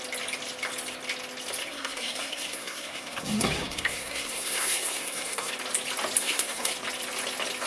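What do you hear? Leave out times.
Battered chicken nuggets deep-frying in hot oil in a pot, a steady sizzle with fine crackling.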